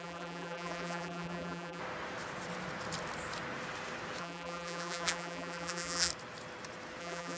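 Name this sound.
handling noise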